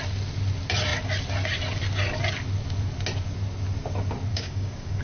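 A spatula stirring watery masala gravy in a non-stick wok: scraping strokes across the pan, three sharp knocks of the spatula against the pan, and the gravy sizzling at the hot edges.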